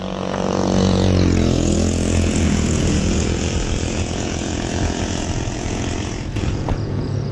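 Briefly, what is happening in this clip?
A motor vehicle passes close by on the road, its engine pitch falling as it goes past.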